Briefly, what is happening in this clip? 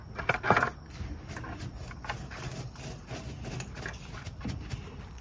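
Scattered crunches on loose gravel and light metal clinks as a wire rebar cage is handled and set into a cardboard concrete form tube.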